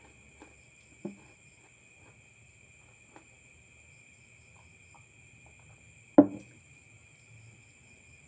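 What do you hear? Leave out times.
A steady high-pitched chorus of crickets, with scattered small clicks and crunches of someone eating crackers. A few sharp knocks on the table stand out.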